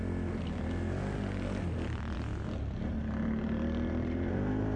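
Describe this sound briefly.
ATV engine running under load on a snowy uphill trail, its pitch rising and falling with the throttle.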